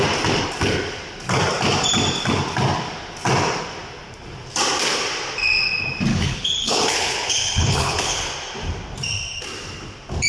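Squash rally: a quick, irregular run of sharp knocks as the ball is struck by rackets and hits the court walls and floor, with a few short high squeaks in between, in a reverberant court.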